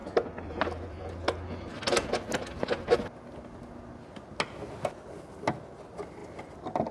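Irregular light clicks and knocks of metal parts being handled: flexible metal conduit pushed and worked into its fitting on a steel electrical box, with a screwdriver meeting the fitting's clamp screw near the end.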